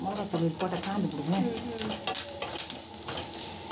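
Sliced onion and green chillies sizzling as they fry in oil in a metal kadai, with a wooden spatula stirring and scraping against the pan in quick, irregular clicks. A voice talks quietly during the first second and a half.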